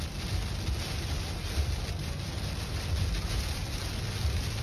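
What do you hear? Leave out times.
Heavy rain pelting the roof and windshield of a moving car, heard from inside the cabin over a steady low rumble of road and wind noise.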